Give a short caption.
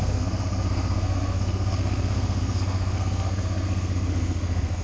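Motorcycle engine running steadily while riding.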